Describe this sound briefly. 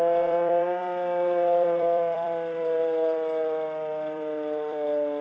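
Hand-cranked siren wailing as its handle is turned.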